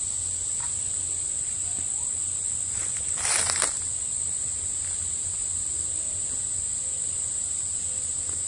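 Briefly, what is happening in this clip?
Woodland insect chorus, such as crickets, making a steady, high-pitched continuous drone.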